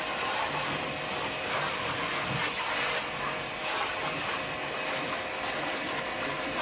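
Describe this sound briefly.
Hiroma pressure washer running steadily: a constant motor and pump hum under the hiss of its water jet spraying against a car's body panels.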